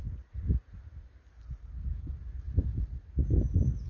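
Irregular low rumbling thumps of wind buffeting and handling noise on a handheld phone microphone, busier near the end.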